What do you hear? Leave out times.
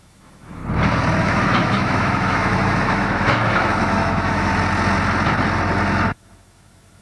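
Diesel engines of heavy construction machinery running steadily.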